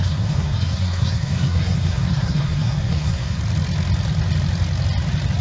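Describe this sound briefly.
Antique Farmall tractor engine running steadily under load as it pulls a weight-transfer sled down the track.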